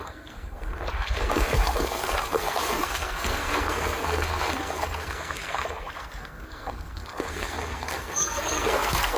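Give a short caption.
Splashing and sloshing in shallow water as a hooked bass thrashes at the surface, with wind rumbling on the microphone.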